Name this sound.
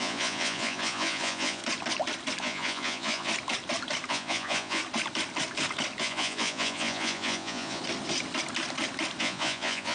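knocking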